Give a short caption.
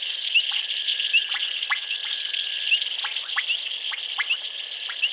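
Night chorus of insects and frogs at a waterhole: a steady high shrill with rows of short, regularly repeated chirps, and scattered sharp clicking calls.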